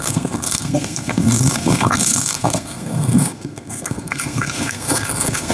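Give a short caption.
French bulldog biting and chewing a raw napa cabbage leaf: a continuous run of irregular crunches.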